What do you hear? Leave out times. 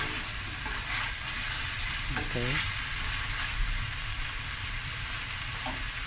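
Onions sizzling as they fry in a stainless steel frying pan, with a wooden spoon stirring and scraping them across the pan.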